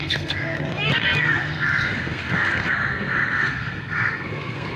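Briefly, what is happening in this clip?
A cat meowing.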